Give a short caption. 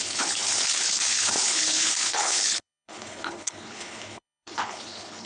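Chopped onion and green chillies sizzling as they fry in hot mustard oil in a pan, stirred with a wooden spatula.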